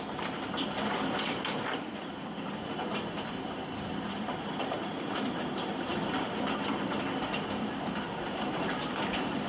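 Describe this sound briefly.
Hailstones up to about 3 cm and heavy rain pelting roofs, trees and a balcony in a thunderstorm.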